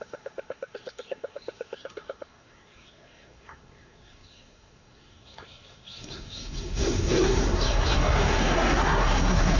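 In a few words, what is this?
road traffic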